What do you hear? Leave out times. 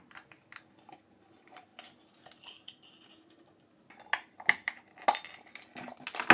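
Clinks, clicks and knocks of a lava lamp base being taken apart by hand on a wooden table, with pliers being set down.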